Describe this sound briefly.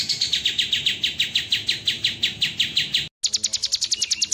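Songbird 'tembakan' calls: harsh, machine-gun-like trills of very fast repeated high notes in long bursts, with quieter gaps between.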